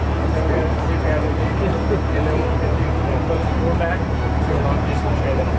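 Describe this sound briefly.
A steady low engine rumble that runs on unchanged, under indistinct voices.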